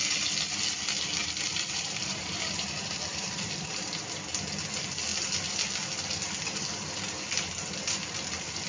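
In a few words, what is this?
frying onions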